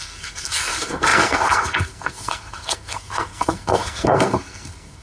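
Large paper sheets of comic art rustling and sliding against each other as a page is lifted and turned over by hand, with a sharper snap of paper a little before the end.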